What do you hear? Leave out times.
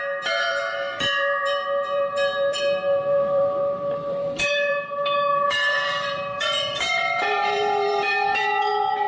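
Several hanging temple bells of different pitches struck over and over in an irregular, overlapping clangour, each strike ringing on long after it is hit.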